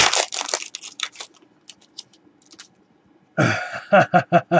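Trading-card pack wrapper being torn open and crinkled in the hands, a dense rustle for about a second and a half, then a few light clicks of cards. Near the end, a short burst of a man's voice in quick pulses.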